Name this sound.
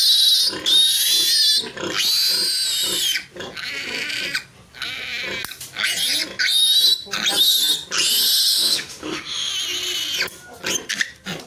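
piglet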